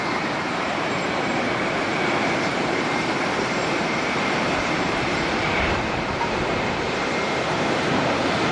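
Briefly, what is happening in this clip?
Boeing 737-800 airliner's jet engines running at high power for takeoff, a steady even noise.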